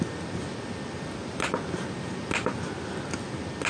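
Computer mouse button clicked three times, about a second apart; each click is a quick pair of sharp ticks as the button is pressed and released.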